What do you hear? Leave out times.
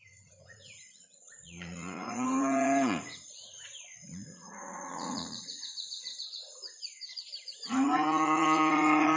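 Cattle lowing: four long moos.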